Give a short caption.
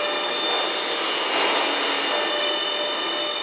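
Four-spindle PCB CNC drilling and routing machine running, its high-speed spindles giving a steady whine of several high tones while cutting green printed circuit board panels under dust-extraction hoses. A hiss of cutting and suction swells a few times.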